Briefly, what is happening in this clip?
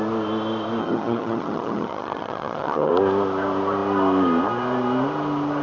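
A person humming long held notes.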